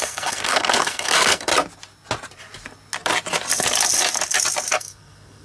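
Stiff plastic blister packaging crackling and crinkling as hands pull it apart, in two bursts with a short pause between, stopping about a second before the end.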